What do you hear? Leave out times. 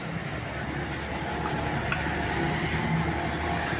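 Motor vehicle engines running steadily in street traffic, a continuous low hum.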